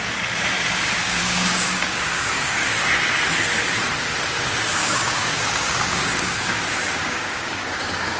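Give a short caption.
OO gauge model trains running on sectional track: a steady whirr and rattle of small electric motors and wheels on rail.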